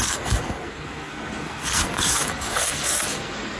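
A cloth wiping a camera lens up close: a rubbing swish at the start, then a quick run of short rubbing strokes between about one and a half and three seconds in.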